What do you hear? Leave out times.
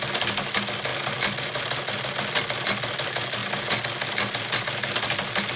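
Teletype Model 15 printing a BASIC program listing.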